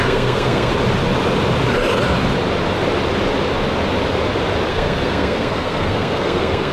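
Steady rushing of splashing pool water as a swimmer swims backstroke, with two brief louder surges, at the start and about one and a half seconds in.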